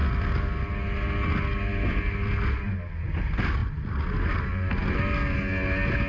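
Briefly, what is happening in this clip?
Mercury 2.0-litre V6 two-stroke outboard running hard at high speed, about 90–100 km/h.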